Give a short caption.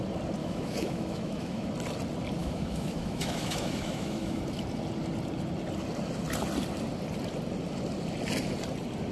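Steady rush of churning river water flowing out below a weir's gates, with scattered light clicks.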